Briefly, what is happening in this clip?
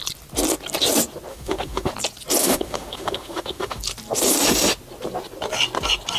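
Close-miked mukbang eating sounds: chewing and biting into braised pork belly on the bone, and slurping rice noodles.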